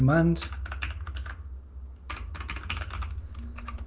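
Computer keyboard typing: quick runs of key clicks with a short pause about two seconds in, over a steady low hum.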